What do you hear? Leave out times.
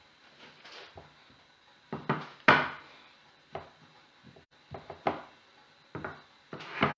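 Wooden rolling pin rolling out bread dough on a wooden board: irregular wooden knocks and thuds as the pin is pressed, rolled and set down.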